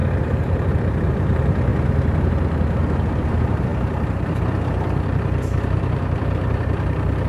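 Steady low engine drone of the truck carrying the Praying Mantis, a 747 cockpit trainer mounted high above the ground, as it drives slowly across the airport ramp.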